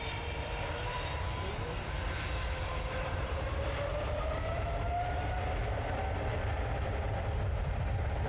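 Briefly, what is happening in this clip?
Jet airliner engines spooling up.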